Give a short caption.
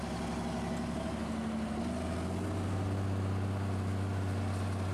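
Straight-piped diesel engine of a Claas Axion tractor running steadily under load while pulling a tillage implement.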